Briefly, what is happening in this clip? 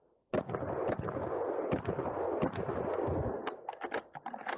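Benelli M2 SP semi-automatic shotgun fired in a string of shots spread across the stage, with shells being loaded by hand between them.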